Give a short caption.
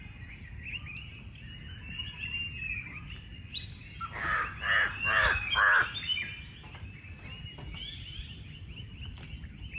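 Forest birds chirping, with repeated short downslurred whistles over a faint steady high buzz.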